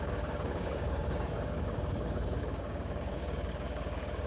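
Diesel tractor engine idling steadily close by, with the wash of breaking surf and wind noise behind it.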